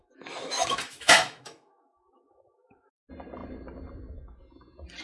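Clattering of a pot and dishes as a thin crisp sheet of amala is lifted from a non-stick pot, with a sharp clink about a second in. After a short silence a faint steady low hum follows.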